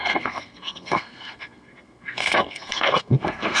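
A hardcover book in its dust jacket being handled and opened: a single light tap about a second in, then crisp paper rustling as the pages are turned in the second half.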